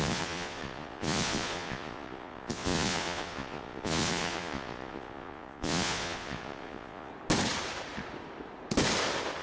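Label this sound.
fireworks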